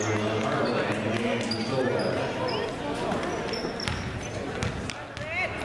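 A basketball bouncing on a hardwood gym floor as a player dribbles, a few separate bounces, over the chatter and calls of spectators and players.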